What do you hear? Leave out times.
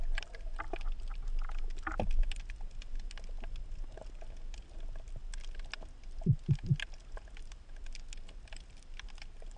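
Underwater ambience heard by a diver's camera.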